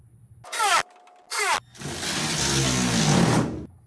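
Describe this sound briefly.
Cordless drill motor run in short bursts while driving air-suspension valve fittings.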